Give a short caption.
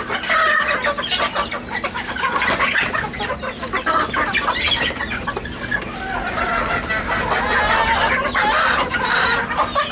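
A flock of chickens clucking and calling busily as they feed, with many short overlapping calls.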